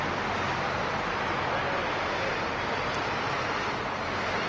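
Steady, even roar of traffic noise with no distinct events.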